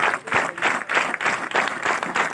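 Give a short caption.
A crowd clapping in a steady, even rhythm.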